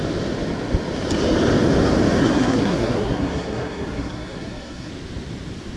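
Ocean surf washing up the beach, with wind buffeting the microphone; the wash swells loudest about one and a half seconds in, then eases off. A single short knock sounds about half a second in.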